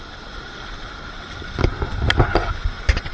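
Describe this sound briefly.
Shallow surf washing over sand, with a low steady rumble on the microphone.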